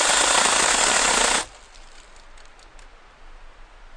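Small battery-powered mini chainsaw running, then cutting out abruptly about one and a half seconds in, followed by faint clicks and crackles. The user suspects the saw may be overheating.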